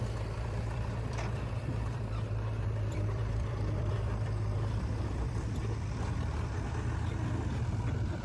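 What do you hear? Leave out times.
Mahindra 475 DI tractor's diesel engine running under load as it pulls a trolley heaped with mud.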